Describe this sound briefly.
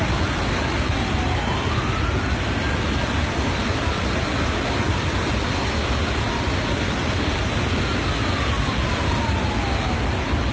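Floodwater rushing in a flash flood, a loud steady rush of water, with a siren wailing faintly up and down over it.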